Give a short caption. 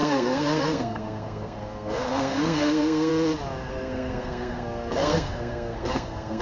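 Off-road dirt bike engine revving hard and easing off again and again under the rider's throttle, heard close up from the rider's helmet.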